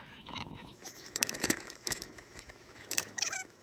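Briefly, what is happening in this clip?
Rustling and clicking of fishing gear being handled and packed up, including collapsible fabric buckets.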